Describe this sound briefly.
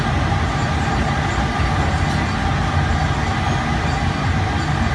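Steady rumble of a laboratory fume hood's exhaust airflow.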